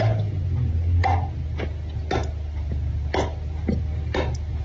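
Mouth pops from lips opening and closing like a goldfish, about one a second, each a short pop with a quick falling tone.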